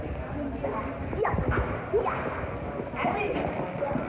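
Children calling and shouting in a large echoing indoor sports hall during a soccer game. There are a few low thuds from play on the turf about one and a half seconds in.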